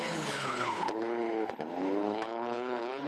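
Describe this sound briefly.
Citroën DS3 rally car's engine driven hard through tight corners. The note climbs and falls over and over as the driver accelerates, lifts and changes gear, with a few sudden drops. The tyres hiss on the wet track beneath it.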